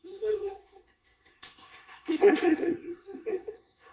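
People laughing in bursts, louder in the second half, with one sharp slap about one and a half seconds in.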